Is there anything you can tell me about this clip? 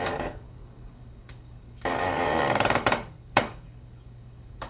Sound effects > Objects / House appliances
squeaking of rotating desk chair
An old rotating office chair that squeaks when turned while sitting on it. Recorded with Zoom H2.
chair, creak, office, rotating, squeak